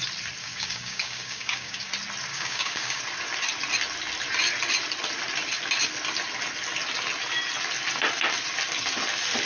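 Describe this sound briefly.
Sliced chillies, shallots, garlic and tauco (fermented soybean paste) sizzling in hot oil in a wok, stirred with a metal spatula that scrapes and knocks against the pan.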